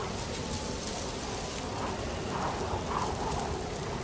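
A steady, even hiss of noise, like falling rain.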